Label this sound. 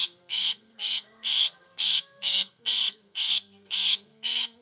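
shrike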